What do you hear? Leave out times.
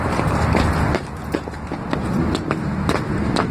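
Rustling, scratchy noise with scattered clicks from a handheld phone's microphone being moved about.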